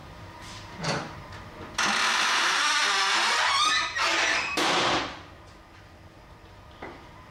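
A tall panel dragged aside, scraping with a wavering squeal for about two seconds, then a shorter scrape and a loud bang as it comes to rest.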